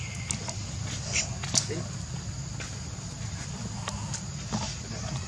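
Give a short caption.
Outdoor ambience with indistinct background voices over a steady low hum.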